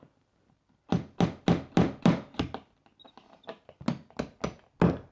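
Claw hammer tapping a plastic wall anchor into a drilled hole in the wall: a quick run of about five sharp knocks, a few lighter taps, then another run of about five knocks.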